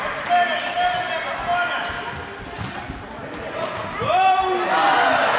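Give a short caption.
Football kicked and bouncing on a sports-hall floor with sharp, echoing knocks, while children and spectators shout and call out.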